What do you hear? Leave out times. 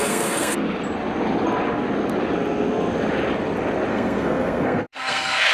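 Turbine helicopter running: steady engine and rotor noise.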